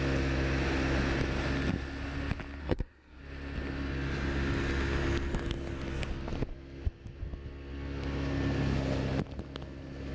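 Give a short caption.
Small motorboat's engine running steadily under way, its pitch drifting slightly, with water rushing and splashing along the hull.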